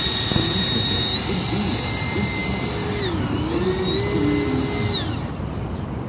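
70 mm electric ducted fan of a radio-controlled MiG-15 model whining at part throttle. It steps up about a second in, dips briefly past halfway, rises again, then spools down near the end.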